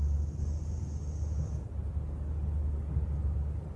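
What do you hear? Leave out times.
Slow, deep ujjayi breathing.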